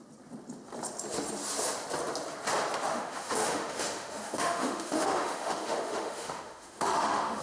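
File folders and binders being picked up and gathered from a hard hallway floor: repeated sliding, rustling and clacking of the covers, with a sharper knock about six and a half seconds in.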